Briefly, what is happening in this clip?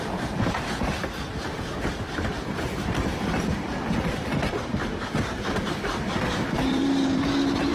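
Passenger coaches rolling past close by, their wheels clicking over the rail joints.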